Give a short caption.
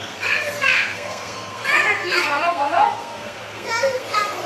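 A toddler's high-pitched babbling and cries in several short bursts, each rising and falling in pitch.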